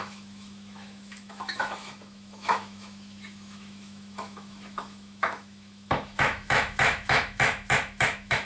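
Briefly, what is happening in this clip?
Hammer blows driving a nail into the wall to hang hexagonal wall shelves.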